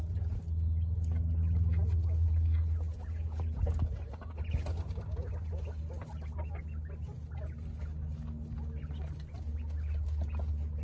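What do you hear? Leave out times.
A small flock of coturnix quail dust bathing: low, soft purring calls that swell and fade, over scratching and rustling in dust and straw.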